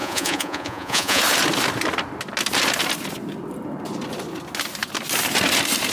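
Paper grocery bags rustling and crinkling as they are handled and loaded, in loud irregular surges that die down about six seconds in.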